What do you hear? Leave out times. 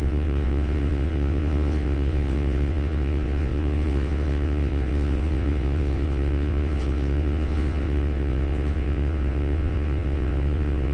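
A nearby engine running steadily, a deep low rumble with a steady hum.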